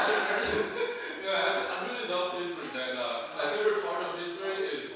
No., Chenggong 2nd Street, Zhubei City, Hsinchu County, Taiwan - Stand-up Comedy at Ruban Bistro
A few minutes from Chiu Ka-Un's set, part of a comedy night hosted by Sam Yarbs. The audience eats and drinks while enjoying the performance at Ruban Bistro (in operation from 2019-2021). Stereo mics (Audiotalaia-Primo ECM 172), recorded via Olympus LS-10.
新竹縣, 臺灣